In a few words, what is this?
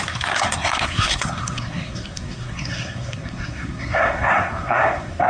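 water splashing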